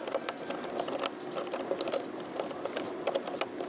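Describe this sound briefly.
Plastic lens of a 1986 Chevrolet Caprice's dome light being worked loose and pulled off by hand. It makes irregular small clicks, taps and scrapes.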